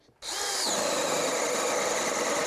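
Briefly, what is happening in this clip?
Craftsman V20 brushless RP 1/2" hammer drill (CMCD732) on a 6 Ah battery, boring into a pine board with a 1.25 inch spade bit.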